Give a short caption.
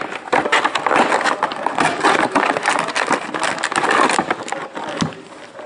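Cardboard trading-card hobby box being opened by hand and its foil-wrapped card packs pulled out and stacked.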